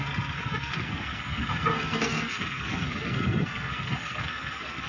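Excavator's diesel engine running steadily while it works its boom and bucket, with a low uneven rumble.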